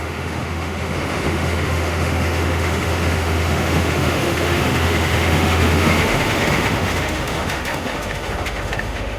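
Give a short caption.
Al Ghazi 65 hp tractor's diesel engine running steadily under load as it drives a front-mounted wheat reaper through standing wheat.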